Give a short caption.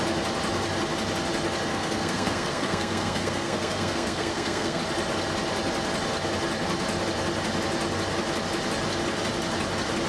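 Werkspoor 2100 hp four-stroke marine diesel engine running steadily, heard up close at its cylinder heads, where the rocker arms and valve springs are working. The sound is loud, dense and even, with a constant hum beneath.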